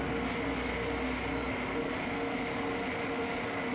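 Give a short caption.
Tyre-changer machine running steadily while a new tyre is worked onto a motorcycle spoke rim, a continuous mechanical drone with a few steady tones in it.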